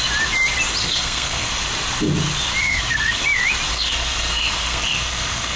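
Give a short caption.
Birds chirping in short, scattered clusters over a steady faint background hiss, with two brief low thumps late on.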